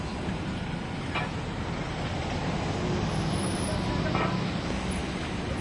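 Steady hum of road traffic on a town street, with faint passers-by voices about one and a half seconds in and again near the end.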